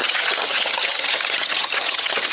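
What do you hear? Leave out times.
Plastic shipping mailer crinkling and crackling almost without a break as hands struggle to pull it open.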